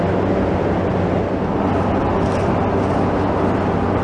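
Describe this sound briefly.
Steady low machine hum with an even rushing noise, unchanging throughout, with a few faint ticks.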